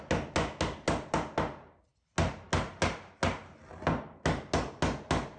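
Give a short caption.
Mallet rapidly tapping the edge of a wooden drawer box to seat its joints during a dry fit.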